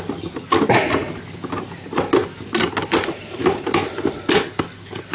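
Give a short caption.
Clear acrylic enclosure panels and door clicking and tapping against each other as they are handled and fitted together.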